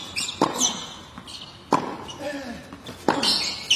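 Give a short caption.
Tennis rally on a hard court.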